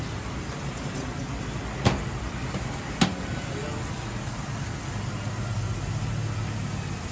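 Steady traffic rumble from the street, with two sharp clicks about two and three seconds in.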